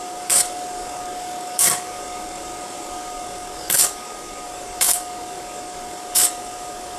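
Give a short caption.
Electric arc welder striking a series of short tack welds to join two bicycle frames.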